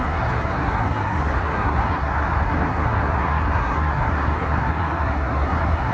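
Steady hum of road traffic and city buses, with a low rumble of wind on the microphone.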